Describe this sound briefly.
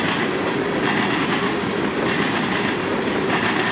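Freight train of boxcars and tank cars rolling past with a steady rumble and a regular clacking of wheels over the rail joints.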